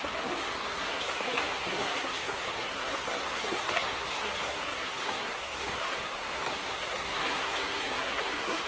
Ilmstraße, Bad Berka, Deutschland - River tones, forms, and gestures 5- 200421.PM22-23
A binaural project.
Headphones recommended for best listening experience.
A personally "defined" 400 Meter space of the Ilm river revealing its diverse tones, forms and gestures. The night peripheral ambience is relatively calm so there is less masking of the space.
Recording technology: Soundman OKM, Zoom F4.
20 April 2021, 22:50